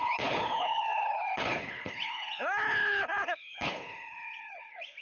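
Fireworks set off at close range: sharp firecracker bangs every second or two, mixed with whistling fireworks whose shrill whistles slide down in pitch. A ground fountain firework sprays sparks.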